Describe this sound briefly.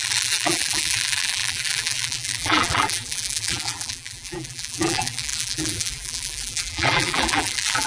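Broccoli florets going into hot oil in a frying pan, sizzling.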